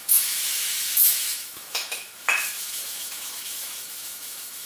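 Aerosol brake cleaner spraying in a hiss of about a second, with a short louder burst near its end, as it degreases the braking surface of a new brake rotor. A few light clicks and a clink follow, then faint rag wiping.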